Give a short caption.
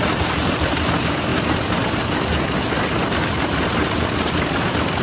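Engine of a portable concrete mixer running steadily at a constant speed.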